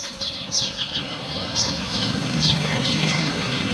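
Small birds chirping outdoors, many short high chirps repeating several times a second, with a low steady rumble coming in about halfway.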